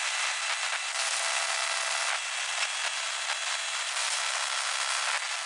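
A thin, crackling static hiss with no low end, sprinkled with small pops, that cuts off abruptly about a second before the end.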